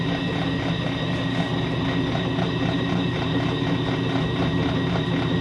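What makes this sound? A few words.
brake lathe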